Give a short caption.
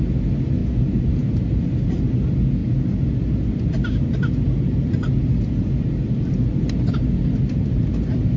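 Steady low rumble of an Airbus A320neo's cabin noise on approach, engines and airflow heard from a window seat, with a few faint clicks.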